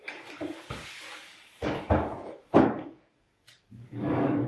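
Long empty cardboard shipping box being lifted and moved aside: a series of dull knocks and scrapes, the loudest about two and a half seconds in, with a longer rustle of cardboard near the end.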